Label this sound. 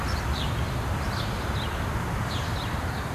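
birds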